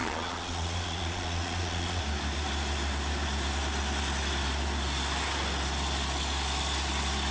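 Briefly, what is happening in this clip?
Heavy diesel trucks passing by on the highway.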